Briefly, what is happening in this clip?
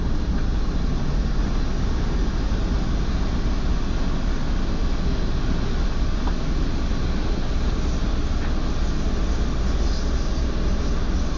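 Drive-through automatic car wash running: a loud, steady rumble.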